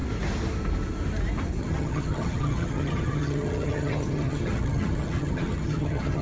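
Steam train running, a steady low rumble of the wheels and cars as heard riding just behind the locomotive. A man's voice starts near the end.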